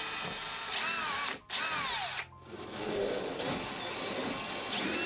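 Small electric drill running in several short bursts, its motor whine rising as it speeds up and falling as it slows, with a brief break about one and a half seconds in and another near two and a half seconds.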